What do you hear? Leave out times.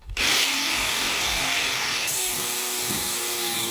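Ryobi cordless jigsaw cutting a birdsmouth notch into a 2x4 rafter.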